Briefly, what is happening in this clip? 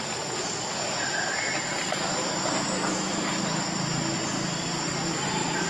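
Steady high-pitched insect drone.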